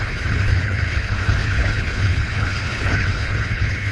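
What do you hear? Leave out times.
Wind rushing over the microphone of a camera on a paraglider in flight: a steady low rumble with an even hiss above it.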